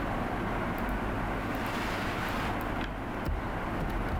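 Steady loud background noise with a low electrical hum, over which faint keyboard key clicks are heard as a file name is typed.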